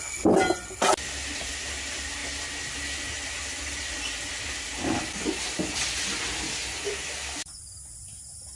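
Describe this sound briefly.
Water running from a tap as things are rinsed.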